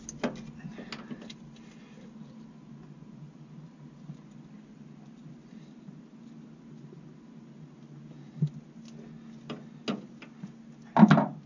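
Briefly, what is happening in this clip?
Scattered knocks and clicks of metal parts being handled as a narrowboat's stern gland housing is worked back along the propeller shaft, over a low steady hum.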